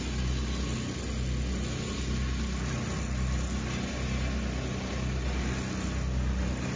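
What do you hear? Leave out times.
Caterpillar vibratory roller's diesel engine running loud with the drum vibration switched on.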